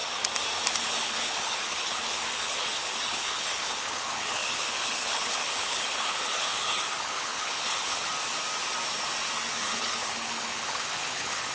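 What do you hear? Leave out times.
Steady outdoor ambient hiss in a garden, with faint high steady tones that come and go and a few soft clicks.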